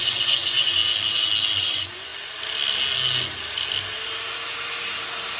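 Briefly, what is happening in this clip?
Angle grinder cutting and grinding an aluminum plate clamped in a bench vise.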